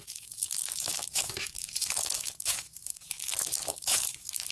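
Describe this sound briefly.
Clear slime packed with clear beads being squeezed and pressed between fingers, giving quiet, dense crackling and popping that comes in waves.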